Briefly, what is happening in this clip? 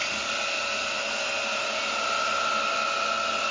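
VICSONIC S7 cordless stick vacuum cleaner running steadily, its motor giving a high whine over the rush of air.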